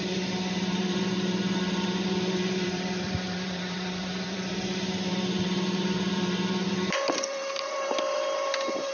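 Steady electrical hum under sped-up workshop sound. About three-quarters of the way through, the hum jumps abruptly higher in pitch as the playback speed rises, and quick clicks and taps of plastic parts being handled come in.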